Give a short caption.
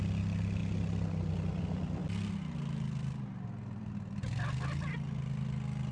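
Pro-Drive mud motor pushing a jon boat at speed, its engine running hard under throttle with a rushing noise of wind and water.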